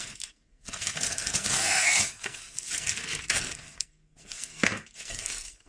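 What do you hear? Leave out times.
Sheet of baking paper rustling and crinkling as it is handled and cut with a kitchen knife. It comes in several bursts with short pauses between.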